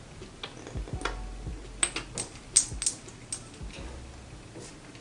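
Small clicks and taps from handling a hyaluronic acid serum bottle, a dozen or so light ticks that come thickest between about one and a half and three and a half seconds in, some with a brief high ring.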